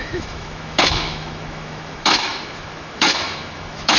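A baseball bat smashing into the wreckage of a computer, four sharp cracking blows about a second apart, each with a short ringing tail.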